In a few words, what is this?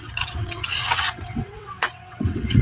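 pigeon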